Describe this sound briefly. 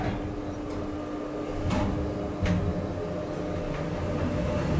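Schindler 3300 machine-room-less traction elevator.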